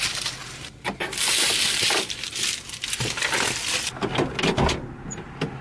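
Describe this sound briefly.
Rustling and handling noises inside a van: soft crinkling in irregular bursts.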